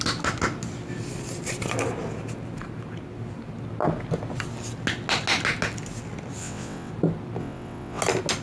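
Light clicks and taps of a small plastic paint jar and its screw lid being opened and set down on a table, some single, some in quick clusters of three or four.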